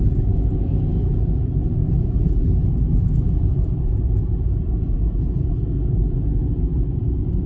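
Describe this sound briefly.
Car engine and tyre rumble heard from inside the cabin.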